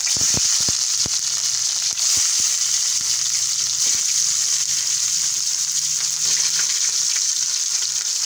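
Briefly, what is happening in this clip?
Mince-stuffed bitter gourds (karela) sizzling as they go into hot oil in a steel frying pan: a steady, loud hiss with scattered pops and crackles.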